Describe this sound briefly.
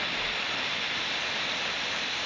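Rows of pyrotechnic spark fountains hissing steadily.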